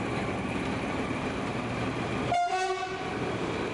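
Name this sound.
diesel locomotive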